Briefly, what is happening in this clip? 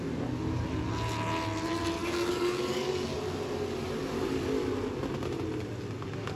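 A pack of vintage dirt-track stock cars racing on a dirt oval.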